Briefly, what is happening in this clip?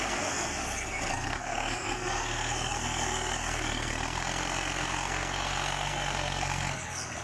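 Farm tractor engine running steadily as it drives a rotary tiller through a rice field.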